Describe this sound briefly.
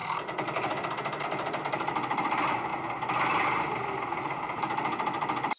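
Diesel engine running with a steady, rhythmic knocking chug that shifts in tone a few times.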